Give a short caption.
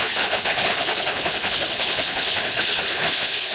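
Two narrow-gauge steam locomotives starting a train.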